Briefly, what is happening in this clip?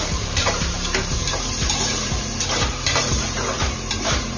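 Boiled green peas being stirred into sizzling masala in a metal pot with a perforated steel ladle. The sizzling is steady, with frequent sharp clicks and scrapes of the ladle against the pot.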